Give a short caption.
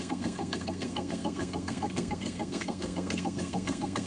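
Several live-steam model engines (Stuart beam and half beam engines and a school engine driving a small dynamo) running together: a steady, rapid clatter of exhaust beats and valve gear over a steady low hum, with a little steam hiss.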